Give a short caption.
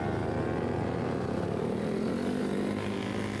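Yamaha Vixion's single-cylinder four-stroke engine revving up and down repeatedly, its pitch rising and falling in sweeps.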